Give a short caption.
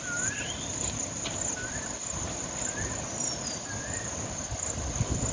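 Steady high-pitched insect drone.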